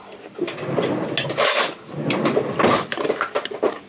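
A spoon scraping and knocking in a bowl of salad as it is scooped out: a run of short scrapes and clatters, the loudest about three quarters of the way through, then a few small clicks.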